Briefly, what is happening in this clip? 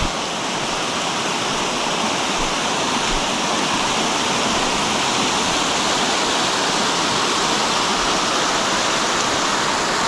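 Small waterfall splashing down stepped shale ledges into a creek pool.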